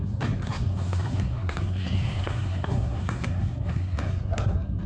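Paper being folded and creased by hand on a tabletop: faint rustling and scattered small taps over a steady low hum.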